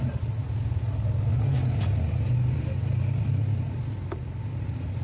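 Steady low roar of a gas ring burner running under a frying pan, with a couple of faint clicks.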